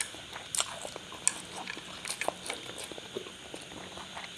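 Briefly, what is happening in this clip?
Close-miked eating of spicy instant noodles: slurping and chewing, with many small wet mouth clicks and crackles.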